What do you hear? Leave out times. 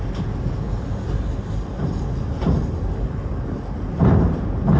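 Car ferry at the quay.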